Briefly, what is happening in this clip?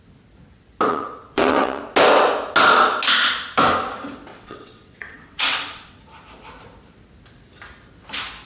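A wooden mallet strikes a chisel chopping out a bridle joint slot in a four-by-four timber rafter.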